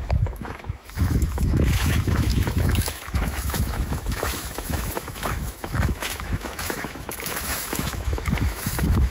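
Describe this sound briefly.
A hiker's footsteps on a dirt mountain trail.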